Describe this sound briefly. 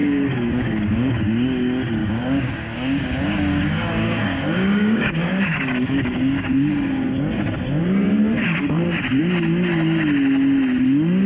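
2018 Arctic Cat King Cat snowmobile's two-stroke engine, fitted with a 290 hp Precision EFI kit, revving up and down over and over as the sled is ridden through deep powder.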